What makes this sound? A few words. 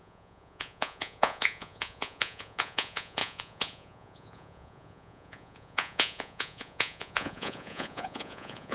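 clay patting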